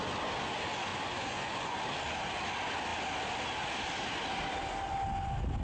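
Class 390 Pendolino electric train running through the station at speed: a loud, steady rush of wheel and air noise as it passes close by, with a low rumble growing near the end.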